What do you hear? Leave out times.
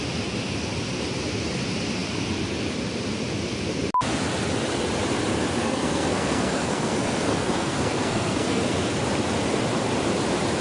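Whitewater rushing and tumbling over rocks in a river cascade, a steady rush of water.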